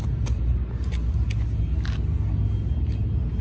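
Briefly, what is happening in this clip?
A steady low rumble.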